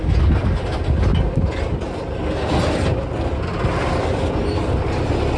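Rumble and rattle of a moving vehicle, with uneven knocks in the first second or two and then a steadier run.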